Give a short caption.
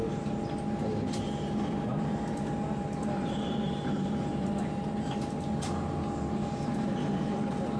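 Tennis rally on an indoor hard court: the ball is struck by rackets and bounces in sharp, irregular knocks, with short high shoe squeaks on the court surface. Under it runs a steady hum from the hall.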